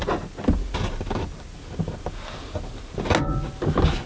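A plastic trim tool prying at a Toyota RAV4 rear dome light's plastic lens: small clicks and taps as it works into the slots, then one sharp plastic snap about three seconds in as the lens pops off its retaining tabs, followed by a few lighter clicks.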